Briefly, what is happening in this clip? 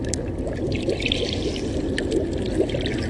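Shallow seawater sloshing and bubbling around an underwater camera, a steady churning noise with many scattered clicks and crackles.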